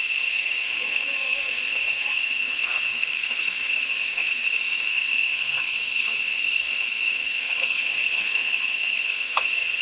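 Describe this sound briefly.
Insects droning with one steady high-pitched note that never breaks, over a soft even hiss.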